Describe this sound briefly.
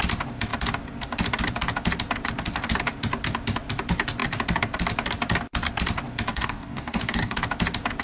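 Typing on a computer keyboard.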